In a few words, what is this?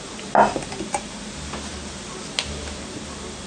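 saucepan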